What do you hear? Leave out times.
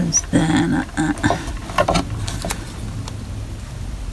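Small die-cut card-stock pieces being handled and pressed together by hand: faint taps, ticks and light paper rustle.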